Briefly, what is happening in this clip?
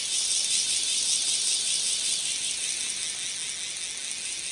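Brass Hero's engine (aeolipile) spinning under steam, giving a high wavering squeal that slides in pitch.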